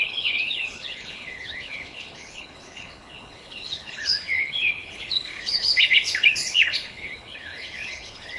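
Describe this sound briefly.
Several songbirds singing and calling, a dense mix of short chirps and whistles.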